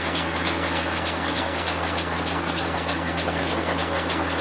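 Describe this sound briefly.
Steady engine drone of a cranberry harvesting machine, whose paddle elevator and blower clean the berries. Over it, a fine, fast patter of cranberries pouring off the top of the elevator into a wagon.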